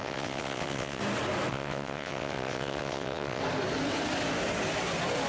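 Several late model sedan race cars' engines running around a dirt speedway oval, a loud steady drone with overlapping engine notes rising and falling as the cars lap.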